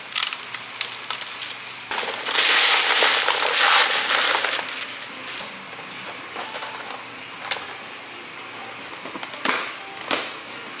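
Pieces of brittle dalgona (honeycomb toffee) crunching and rustling against paper as they are grabbed and handled, loudest for a couple of seconds near the start, then a few sharp clacks as pieces are dropped into a plastic tub with tongs.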